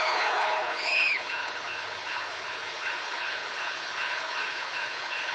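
Diesel freight locomotive's multi-chime air horn sounding a long blast that cuts off about half a second in, with a brief short note just after. Then the approaching train's steady rumble, with a bell ringing at an even pace.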